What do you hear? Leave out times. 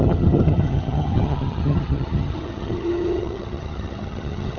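Keikyu electric train passing through a level crossing at speed.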